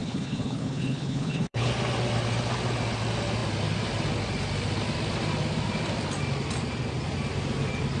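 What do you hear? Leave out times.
Diesel dump truck engines running.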